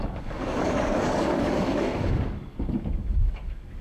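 Vertically sliding chalkboard panels being pushed along their tracks, a rolling rumble lasting about two and a half seconds, then a few softer knocks near the end.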